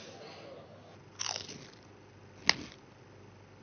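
A short crisp crunch, a bite into a tortilla chip, then a single sharp click about a second later.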